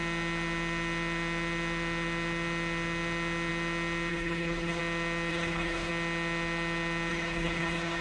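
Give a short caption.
Airstar Mongoose RC helicopter running, heard up close from a camera mounted on its own airframe: its motor, drive and main rotor make a loud, steady whine with many overtones, holding one pitch throughout.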